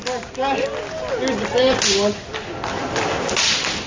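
A whip cracking in a stage performance: one sharp crack about halfway in, then two more in quick succession near the end.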